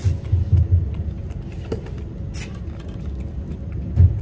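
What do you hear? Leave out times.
Desi rooster pecking grain off a concrete floor.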